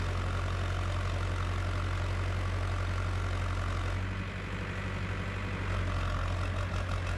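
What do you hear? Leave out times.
Tractor engine running steadily while ploughing a rice paddy.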